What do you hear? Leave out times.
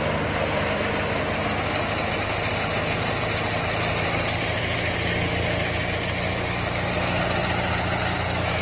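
Tractor-powered wheat thresher running steadily as wheat is fed into it, over the tractor's diesel engine holding a steady speed.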